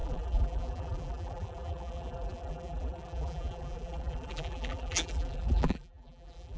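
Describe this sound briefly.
A ratchet wrench tightening a new spark plug into an outboard engine's cylinder head, with a few separate sharp metallic clicks over a steady low rumble.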